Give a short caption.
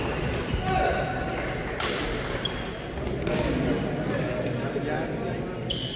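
Badminton rally play: sharp racket strikes on a shuttlecock at irregular intervals, ringing in a large, echoing gym hall, over a steady murmur of players' voices.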